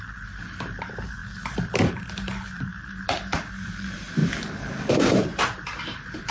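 Scattered clicks and knocks of objects being handled, with a sharper knock about two seconds in and a louder thump just after five seconds.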